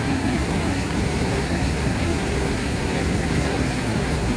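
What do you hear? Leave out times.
Steady rush of a swollen waterfall below a reservoir spillway, with the water running high and strong after two days of rain.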